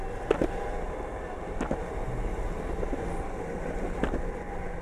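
Skateboard wheels rolling over asphalt: a steady rumble with a few sharp clicks.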